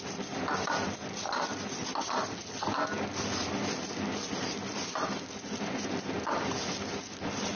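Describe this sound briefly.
Crushed cornflakes crunching and rustling under a hand as batter-coated potato wedges are pressed and rolled in them, with scattered louder crackles now and then.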